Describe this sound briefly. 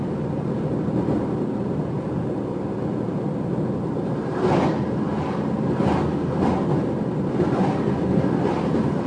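Steady road and engine noise inside a car cruising on a two-lane highway.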